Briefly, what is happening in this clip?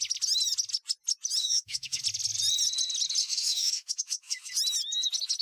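Bird-lure recording of many small birds chattering at once: noisy tepus babblers mixed with sunbird and grey-headed canary-flycatcher calls. It is a dense run of rapid, high-pitched chirps and trills, repeating on a loop.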